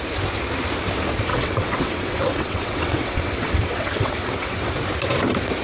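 Fabric being handled and shifted under a sewing machine's presser foot, with scattered light clicks and knocks: a sharp click about two and a half seconds in and a quick cluster of knocks near the end. The machine itself is not stitching.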